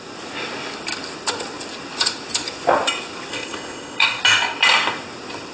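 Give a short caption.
The saw chain of a Homelite XP-1020 chainsaw being pulled around its bar by hand, the metal links clicking and rattling over the bar and drive sprocket in irregular bursts. The chain is being checked to see that it runs freely around the bar.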